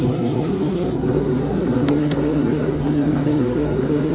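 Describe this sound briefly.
Room tone: a steady low hum with several fixed pitches that does not change.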